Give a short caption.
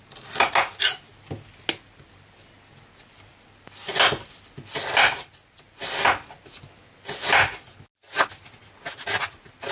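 Kitchen knife slicing a lemongrass stalk into thin rings on a wooden cutting board.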